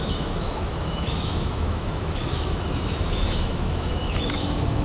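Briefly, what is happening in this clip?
Insects droning in a steady high whine.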